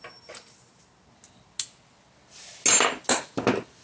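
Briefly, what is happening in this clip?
Metal tools and bolt hardware clicking and clanking as a front differential mounting bolt is taken out. There are two bursts of sharp metallic clatter.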